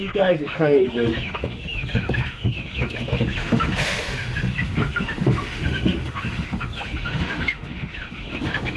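A flock of young chickens cheeping without a break, many short calls overlapping. About four seconds in, a brief rush of feed pellets is poured from a bucket into a plastic feeder.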